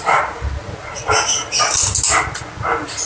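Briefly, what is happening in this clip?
A dog barking in short, repeated yips.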